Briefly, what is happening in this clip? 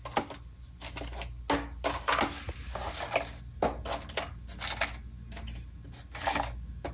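Irregular light clicks and clinks of costume jewelry (rings and earrings) being handled and sorted, over a low steady hum.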